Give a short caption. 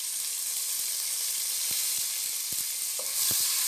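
Ginger-garlic paste sizzling in hot oil with whole spices, with scattered sharp pops.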